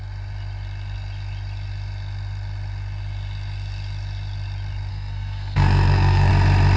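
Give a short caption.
Tractor diesel engine, plausibly a Fiat DT55-56, running steadily under load while pulling a two-row corn planter, with a steady high whine over the engine.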